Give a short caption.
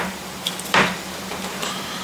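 Sharp clicks and taps of a plug-in upper RAM board being pressed by hand onto the chip sockets of a ZX Spectrum motherboard, its pins not yet seating. Three distinct clicks.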